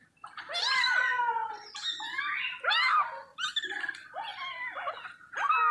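Young kittens mewing over and over: a string of short, high-pitched cries that rise and fall, several in quick succession.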